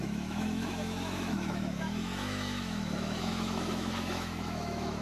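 Single-cylinder adventure-motorcycle engine held at raised revs under load as the bike is worked up a steep dirt slope, with one brief rise and fall in revs about two seconds in.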